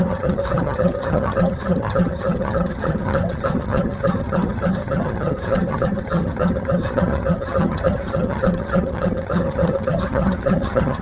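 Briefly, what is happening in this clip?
A 1925 Heimdal 12 hp single-cylinder two-stroke semi-diesel engine running steadily at idle, an even beat of firing strokes. A steady hum runs under the beat.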